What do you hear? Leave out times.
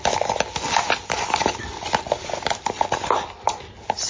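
A mixing stick stirring and scraping thick colour paste around a clear plastic cup, with irregular small ticks and scrapes against the plastic.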